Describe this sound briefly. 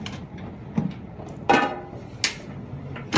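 Imasu centrifugal bathroom exhaust fan running with a steady low hum, pulling air through from the next room. Over it come about five short knocks and scuffs.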